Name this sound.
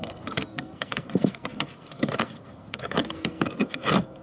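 metal clatter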